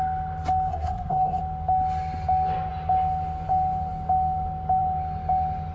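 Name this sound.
warning chime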